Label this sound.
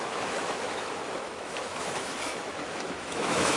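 ocean waves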